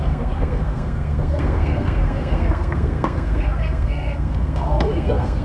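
Voices talking over a steady low rumble, with one sharp knock about three seconds in.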